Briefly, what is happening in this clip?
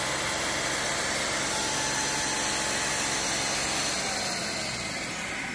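2015 Cummins ISB 6.7 turbo-diesel inline-six running at idle.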